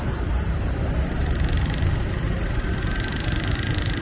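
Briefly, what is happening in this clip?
Street traffic of motorbikes and tuk-tuks, a steady low engine rumble mixed with road noise.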